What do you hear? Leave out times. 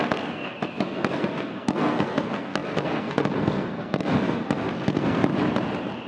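Aerial fireworks display: rapid crackling and bangs of many shells bursting overhead.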